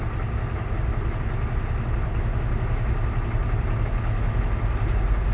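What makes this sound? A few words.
truck engine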